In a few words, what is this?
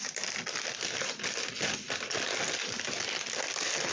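foil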